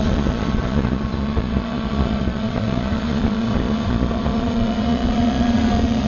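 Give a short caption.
Kawasaki ZX-6R inline-four engine accelerating hard.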